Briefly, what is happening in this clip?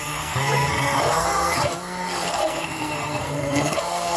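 Immersion blender running in a pot of chunky vegetable soup, its motor humming steadily as the blade purées the vegetables.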